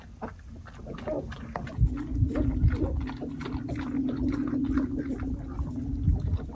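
An animal drinking greedily from a water bucket, lapping and slurping in many quick wet clicks with a few heavier splashing thumps. A steady low drone joins about one and a half seconds in.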